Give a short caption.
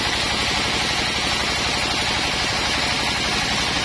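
Band sawmill sawing through a teak log: a steady, loud machine noise of the running saw and its drive, an even low hum under a dense hiss of the blade in the wood.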